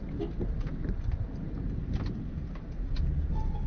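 A vehicle travelling slowly on a rough road: a steady low rumble with scattered knocks and rattles.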